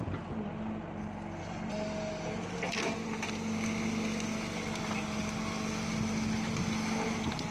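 Diesel engine of an S265 F2 crawler excavator running steadily under working load, with a hydraulic whine that comes and goes as the bucket digs. There is one sharp clank about two and a half seconds in, and scattered small knocks as the bucket scrapes grass and soil.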